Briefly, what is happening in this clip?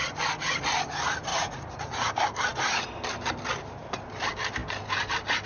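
Hand rasp filing a weathered wooden deck stair tread in rapid back-and-forth strokes, shaving down rough, raised spots in the wood.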